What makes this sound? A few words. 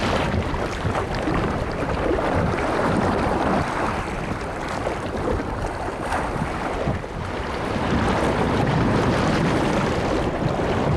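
waves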